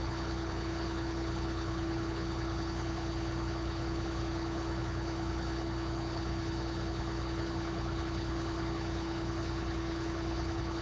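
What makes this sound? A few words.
fire engine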